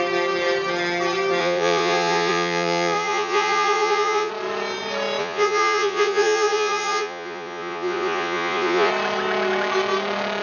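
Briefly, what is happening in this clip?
Lorry air horns blaring from a convoy, several long blasts at different pitches overlapping and changing.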